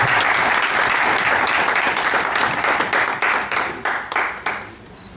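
Audience applauding: dense clapping that thins to scattered separate claps and dies away about four and a half seconds in.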